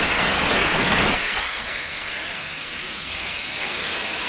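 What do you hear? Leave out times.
Z410 CNC plasma cutter's torch cutting sheet steel: a loud, steady hiss of the plasma arc and cutting air.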